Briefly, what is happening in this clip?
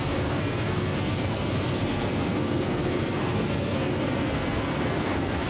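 CSX freight train passing close by.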